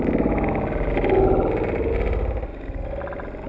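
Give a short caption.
Muffled underwater gurgling and sloshing heard through a submerged GoPro, with a few dull knocks.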